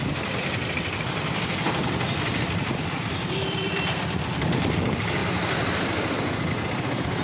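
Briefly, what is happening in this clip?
Motorcycle engine running steadily in dense city traffic.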